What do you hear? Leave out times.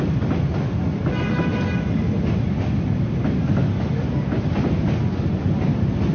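Passenger carriages of a train rolling slowly past close by: a steady low rumble with wheels clicking over rail joints.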